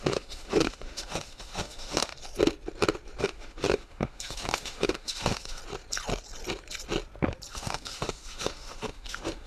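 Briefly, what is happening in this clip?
Shaved ice being bitten and chewed, a rapid, continuous run of crisp crunches.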